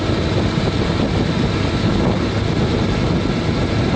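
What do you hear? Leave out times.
Honda CTX700N parallel-twin motorcycle engine running under way, with steady wind noise rushing over the handlebar-mounted action camera's microphone as the bike speeds up from about 20 to 35 mph.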